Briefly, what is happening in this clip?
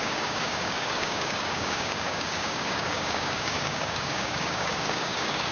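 Heavy rain falling steadily, an even hiss of rain on surfaces.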